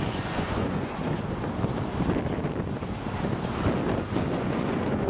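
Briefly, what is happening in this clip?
Wind buffeting the microphone over a steady low rumble from the flatcars of a rail maintenance train rolling past.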